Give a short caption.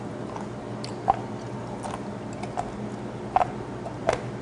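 Close-up chewing of a piece of fermented skate nose: slow, deliberate chewing of the tough, gum-like cartilage.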